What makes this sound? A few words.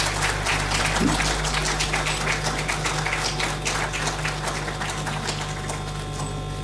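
applause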